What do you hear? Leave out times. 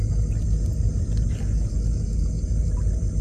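A small boat's engine running steadily with a low rumble.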